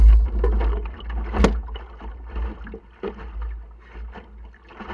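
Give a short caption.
Wind buffeting the microphone and water splashing and lapping against the hull of an Optimist dinghy under sail.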